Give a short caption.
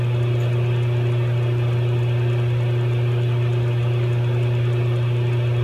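Steady low hum with a faint hiss above it, unchanging in pitch and level.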